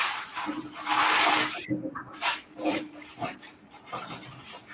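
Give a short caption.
Sheet of parchment paper rustling and crinkling as it is handled and laid over rolled-out cookie dough.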